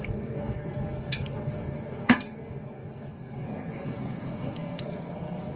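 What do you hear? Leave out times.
Chilled ground pork being scooped and dropped into a steel kettle of hot broth: wet squishing plops.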